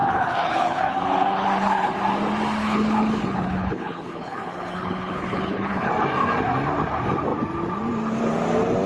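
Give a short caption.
Fox-body Ford Mustang drifting: the engine revs up and down again and again through the slides while the tyres squeal on the asphalt.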